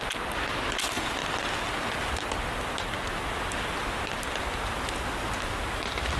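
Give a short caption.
Scattered drops tapping on a tarp over a steady rain hiss.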